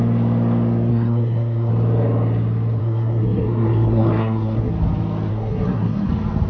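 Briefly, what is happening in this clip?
Small propeller plane flying low overhead: a steady engine-and-propeller drone that grows steadily louder.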